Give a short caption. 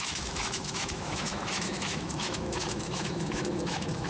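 Horse's hoofbeats on wet gravel-and-sand arena footing, a steady run of crunching strikes under a ridden horse.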